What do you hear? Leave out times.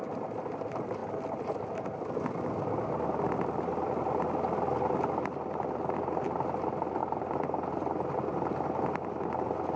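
A car being driven, its engine and tyre noise making a steady drone that shifts slightly a couple of times.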